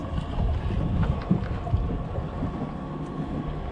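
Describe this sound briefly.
Open-water ambience on a small fishing boat: wind on the microphone and water against the hull, with a faint steady hum. A few sharp knocks are scattered through it, from things being handled on the boat.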